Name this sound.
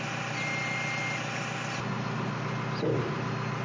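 crane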